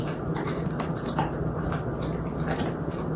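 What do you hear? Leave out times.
A Jindo-mix dog gnawing and chewing a dried elephant-fish (chimaera) tail treat: faint, irregular crunching clicks over a steady low hum.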